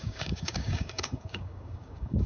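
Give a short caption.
Scissors snipping through a rooster's primary flight feathers: a run of sharp clicks.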